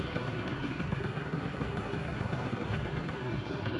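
Motorcycle engine idling steadily, with street traffic noise around it.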